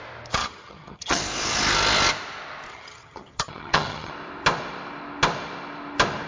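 Cordless impact wrench hammering on the lower control arm's inner pivot bolts of a GMT400 pickup in two short runs, the second about a second long, working the seized bolts loose. From about three and a half seconds in come five sharp metal-on-metal strikes, evenly spaced, each leaving a ringing tone.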